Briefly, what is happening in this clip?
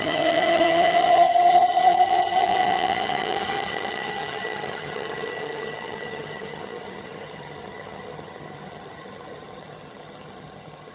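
Electric multiple unit pulling out, its traction motors whining in a steadily rising pitch as it accelerates away.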